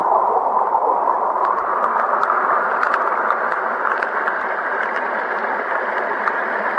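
Mountain stream water rushing, heard by a camera held under and at the water surface: a steady, dull rush with scattered small ticks, and a single knock just before the end.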